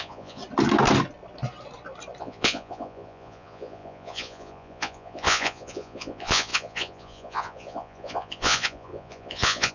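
Handheld corner rounder punch snapping through the corners of paper library pockets: a sharp click with each press, repeated about every one to two seconds.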